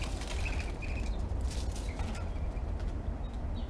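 A few short, high bird chirps, heard near the start, about a second in and again near the end, over a steady rustle and low rumble.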